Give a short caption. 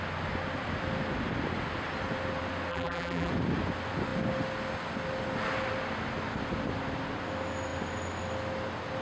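Steady city traffic noise with a constant low hum and a faint steady tone.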